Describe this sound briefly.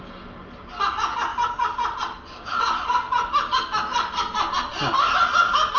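Film soundtrack laughter.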